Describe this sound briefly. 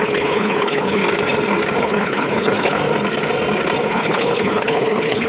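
Lathe with a milling attachment running, its toothed disc cutter cutting the helical thread of a worm shaft under coolant.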